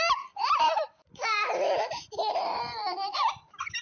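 A two-year-old girl laughing and squealing in several loud bursts, her voice sliding up and down in pitch.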